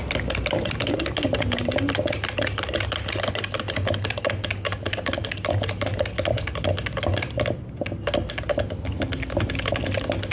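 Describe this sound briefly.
Wooden madhani churning stick twirled back and forth in a steel pot of soured cream, its head clattering in a fast, even run of clicks with some splashing. The cream is close to the point where the butter separates.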